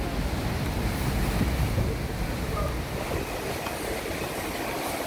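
Category 5 hurricane wind and driving rain, a steady deep roar with no let-up, heard through a window.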